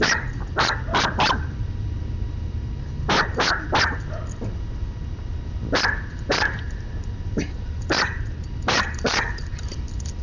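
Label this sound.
dog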